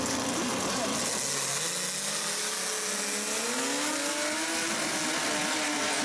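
Two drag-racing cars launching off the start line and accelerating down the strip. The engine note climbs steadily for a couple of seconds, then holds high as they run away.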